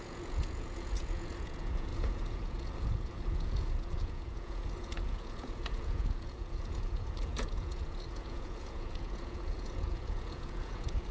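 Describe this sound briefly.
Riding noise of an early-1990s Bianchi Alante mountain bike rolling on pavement: a steady low wind rumble over the chest-mounted camera, with tyre and road noise and a few sharp clicks.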